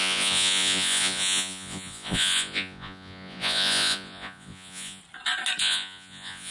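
Socket ratchet wrench clicking in several short bursts as it tightens the bolt of a caster wheel on a steel engine-hoist leg.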